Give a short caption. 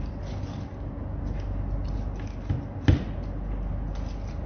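Fresh arugula (gergir) being picked over by hand in a plastic basin: irregular crisp clicks and leaf rustles as leaves and stems are handled and pulled off, over a steady low hum.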